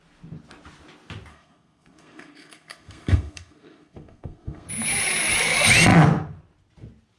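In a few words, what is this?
drill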